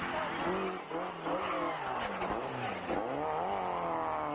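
Peugeot 205 rally car's engine under hard throttle as it passes close by. The revs dip twice, then climb steadily as it accelerates away.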